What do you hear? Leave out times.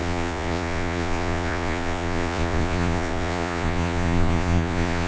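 River water rushing, a steady noise of flowing water with a low rumble underneath that rises and falls.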